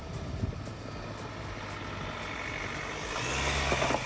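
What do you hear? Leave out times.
A 4x4 ute drives along a slatted sand track and passes close by.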